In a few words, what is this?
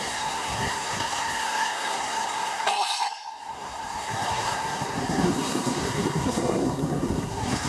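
steam locomotive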